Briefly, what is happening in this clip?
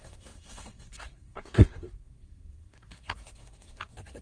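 Paint roller and plastic stencil sheet being handled on fabric: soft scratchy rubbing and rustling.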